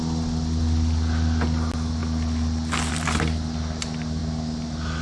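A steady low machine hum made of several even tones, with a short rustle about two and a half seconds in.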